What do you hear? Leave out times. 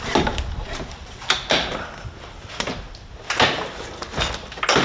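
A folded fabric soft top being handled and laid onto a Jeep's roll cage: bursts of fabric rustling and scraping with a few sharp knocks from its frame.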